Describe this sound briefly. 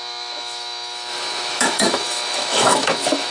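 Steady electrical hum made of several steady tones.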